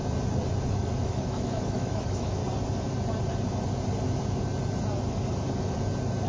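MAN 18.220 single-deck bus's six-cylinder diesel engine and drivetrain running steadily under way, heard from a seat inside the cabin as a low, even drone with a faint steady whine above it.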